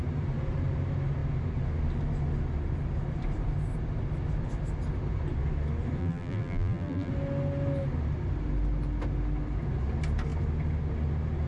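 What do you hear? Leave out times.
Doosan DL250 wheel loader's diesel engine running steadily, heard from inside the cab.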